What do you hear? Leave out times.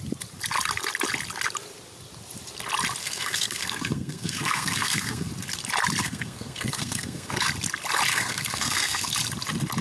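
Muddy water sloshing and splashing in irregular bursts as a plastic basket is scooped and dragged through a shallow mud hole.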